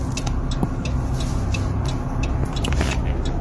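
Low steady hum of a stopped car's idling engine, with scattered small clicks and rustles from the phone being handled.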